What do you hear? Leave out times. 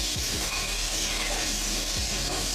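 Chicken deep-frying in hot oil in a Presto deep fryer, a steady sizzle, with scattered clicks and light knocks over it.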